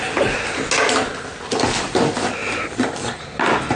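A few light knocks and clatters of toys being handled, about four short strikes spread roughly a second apart.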